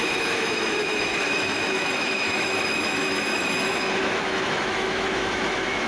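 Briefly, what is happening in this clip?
Alstom AS-02 metro train running into the station and braking to a stop.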